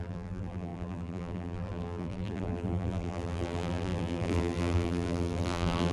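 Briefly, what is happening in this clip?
Low surf breaking and washing up a sandy beach in four slow surges.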